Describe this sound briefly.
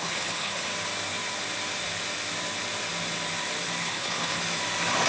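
Hand-held power drill with a 3 mm cobalt bit drilling a pilot hole into the thin aluminium alloy table edge of a table saw: two short bursts.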